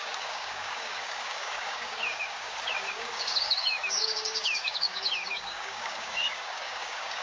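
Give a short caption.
Small birds chirping over a steady rush like a flowing stream.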